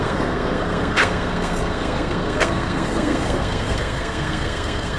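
Steady road and vehicle noise from riding along a street, with a sharp click about a second in and a fainter click a second and a half later.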